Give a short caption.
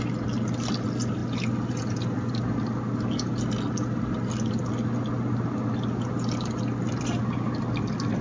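Tamarind water poured from a plastic container into an aluminium pot of chopped vegetables, with faint drips and small splashes, over a steady low hum.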